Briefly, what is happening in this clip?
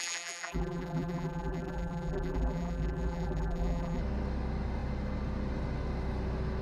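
Metal clinks and knocks as a portable spray canister and its lance are handled.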